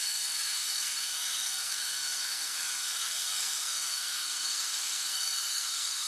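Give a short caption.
Cordless drill spinning a Mothers PowerBall foam polishing ball against a plastic headlight lens at high speed, polishing the hazed lens with compound.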